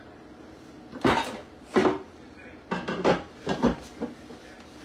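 Kitchen clatter: dishes and utensils being handled and set down, a string of short knocks and clinks, most of them in the second half.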